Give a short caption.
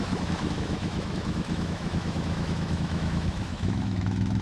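ATV engine running under load, its revs rising and falling unevenly as the quad works through deep mud and water.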